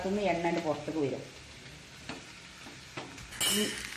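Vegetables frying in hot oil in a pan and being stirred with a spatula. After a quiet stretch with a few faint clicks, a short, loud burst of sizzle comes about three and a half seconds in.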